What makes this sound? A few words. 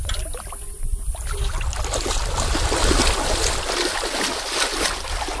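water splashing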